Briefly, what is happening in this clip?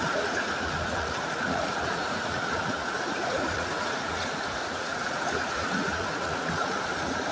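Fast river water rushing over rocks, a steady wash of sound.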